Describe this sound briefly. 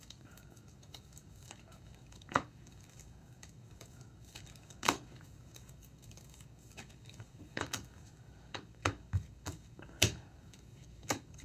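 Trading cards and clear plastic card sleeves being handled.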